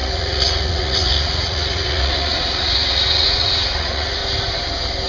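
Shop vacuum motor running steadily, a constant whine over a low hum. A quick run of clicks comes near the end.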